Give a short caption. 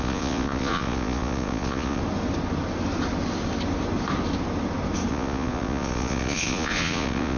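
Scissors snipping satin ribbon.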